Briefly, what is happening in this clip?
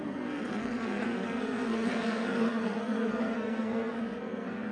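A pack of USAC midget race cars running at pace speed around the dirt oval under caution, their engines droning together.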